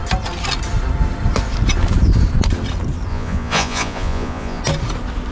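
Mattock blows into hard, stony earth: five sharp strikes about a second apart.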